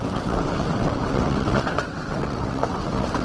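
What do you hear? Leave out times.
Passenger train coach running at speed, its wheels clicking over rail joints at uneven intervals over a steady rumble and rush of air, heard at an open coach window.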